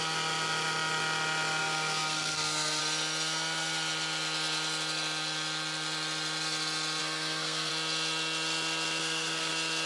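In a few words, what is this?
cut-off saw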